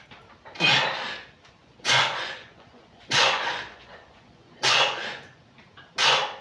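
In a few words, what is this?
exhalation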